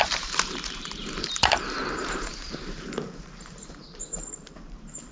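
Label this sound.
birds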